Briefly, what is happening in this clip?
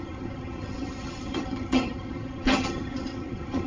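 Side panel of a PC case being fitted back on, with three sharp knocks of the panel against the case, the last the loudest, over the steady low hum of the running computer's fans.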